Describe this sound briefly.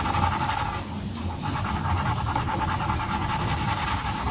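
Pencil scratching on paper while hatching fur. It runs as a long stretch of continuous scratchy shading with two short breaks.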